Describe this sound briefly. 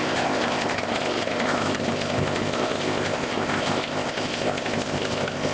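BR Class 26 diesel-electric locomotive's Sulzer six-cylinder engine working as it hauls the train, heard from a coach window behind it along with the rumble of the coaches on the rails.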